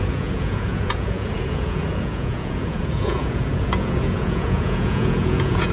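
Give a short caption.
Coconut husk chips and a small plastic nursery pot handled while a seedling is repotted, with a few sharp clicks, over a steady low rumble.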